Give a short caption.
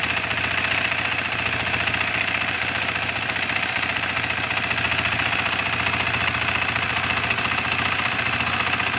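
Husaberg single-cylinder four-stroke dirt bike engine idling steadily, heard close up, with no revving.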